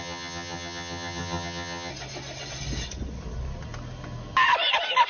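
Small Suzuki car's engine starting and running at idle with a steady low hum. About four seconds in, it cuts abruptly to a man's loud, hearty laughter.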